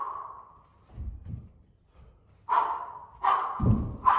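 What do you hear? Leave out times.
A man working through kettlebell swing-into-Cossack-squat reps: short, sharp breaths come in clusters of three, each cluster with a low thud.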